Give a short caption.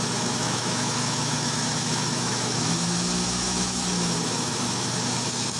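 Belt grinder running steadily, its abrasive belt grinding a small steel knife blade pressed against it.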